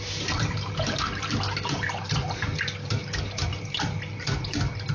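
A whisk beating a milk and cornstarch mixture in a stainless steel saucepan: continuous liquid sloshing with quick, irregular clicks of the whisk against the pot. The mixture is heating on the stove and starting to thicken.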